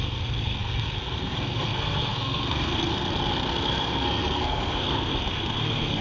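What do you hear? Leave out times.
Motorcycle engine running while riding at road speed, with wind rushing on the microphone; the engine note rises and falls gently as the speed changes.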